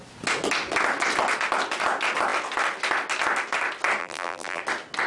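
A small group of people applauding with quick, distinct hand claps that start about half a second in and die away near the end.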